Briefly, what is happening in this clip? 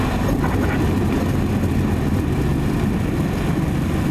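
Embraer EMB-712 Tupi's four-cylinder Lycoming O-360 engine and propeller running steadily, heard from inside the cockpit while the plane rolls along the runway.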